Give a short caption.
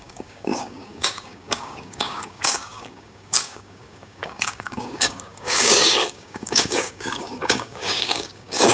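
Close-miked wet chewing and lip smacks of braised beef bone marrow, with several longer slurps as marrow is sucked out of the hollow bone segments.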